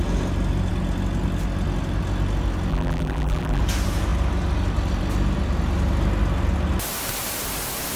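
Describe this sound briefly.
Sport motorcycle engine running at a steady idle with a low rumble.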